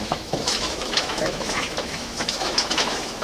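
Papers rustling and being handled at a meeting table: soft, scattered rustles and light taps over a quiet room background.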